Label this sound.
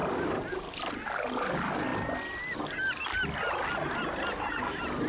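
gull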